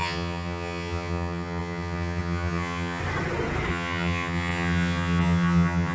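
A motor vehicle's engine passing close by on the street: a low hum that swells from about three seconds in, is loudest a little past the middle, and fades again, over a steady background of traffic noise.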